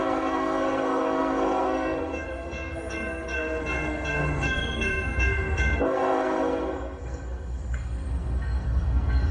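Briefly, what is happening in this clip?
Diesel freight locomotive's air horn sounding a long series of blasts for the crossing, mostly long with a few short ones, each a loud multi-note chord with short breaks between.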